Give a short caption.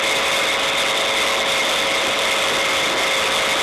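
A motorized bicycle's 70cc two-stroke Black Stallion kit engine running loud and steady under way at cruising speed.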